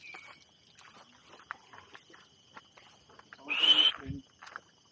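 Footsteps crunching on a stony dirt path over a steady high insect drone, with one short, loud animal call about four seconds in.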